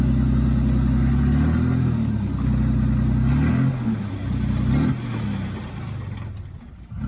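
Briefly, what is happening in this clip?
Diesel engine of heavy earthmoving equipment running and changing revs under load.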